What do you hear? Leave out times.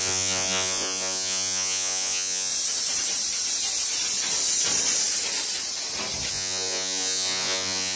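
Steady high hiss of compressed air driving the pneumatic tipping cylinders of a Dumpcar self-unloading railway wagon as its body tips.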